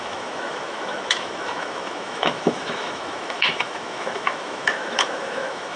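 A new piston ring being peeled on by hand over a Briggs and Stratton Model 28 piston: about six faint, sharp clicks and ticks of the ring against the piston, scattered over several seconds.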